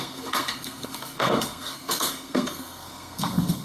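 A handful of light, irregular clicks and taps from equipment being handled on a workbench, with a brief low murmur near the end.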